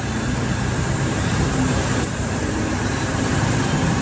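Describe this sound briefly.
Steady low machine hum over a broad noisy wash, from workshop machinery running.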